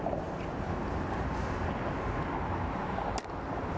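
A chalk line snapped once against the roof underlayment about three seconds in, a single sharp snap marking the top of the first batten row. Under it runs a steady low background rumble.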